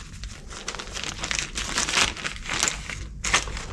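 Small repair-kit parts bag crinkling in irregular crackles as it is handled and opened by hand.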